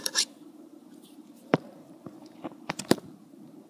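Small sharp clicks of a loom hook and rubber bands against the plastic pegs of a Rainbow Loom: a quick cluster near the start, a single click about halfway and a close pair about three seconds in, over a faint steady hum.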